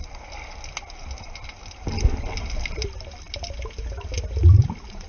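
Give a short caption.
Underwater sound through an action camera's housing: a steady crackle of small clicks over a low rumble of moving water.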